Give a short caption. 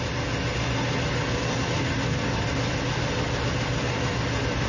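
Tractor diesel engine idling steadily. A few sharp metallic clicks come from the PTO driveshaft yoke being worked on the rotary tiller's gearbox input shaft.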